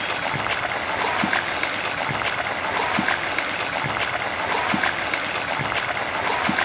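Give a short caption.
Coconut-milk stew of spicy fish innards boiling hard in a pot, a dense bubbling and popping hiss, with birds chirping.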